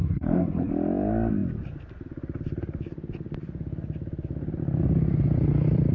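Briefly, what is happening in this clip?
Dirt bike engine revving up and falling back over and over as the throttle is worked, sounding muffled. Short knocks and clatter from the bike running over rough ground.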